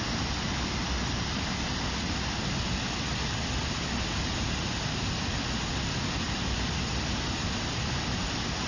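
Steady, even rush of a small waterfall and the flowing river water around it.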